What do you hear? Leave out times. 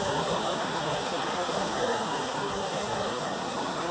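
Ocean surf breaking and washing up the beach, a steady wash of waves.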